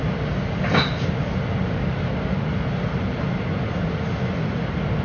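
Steady low rumble of a regional express train running along the track, heard from inside the carriage, with two short sharp clicks about four and a half seconds apart.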